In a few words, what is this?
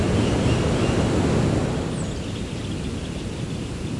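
ambient noise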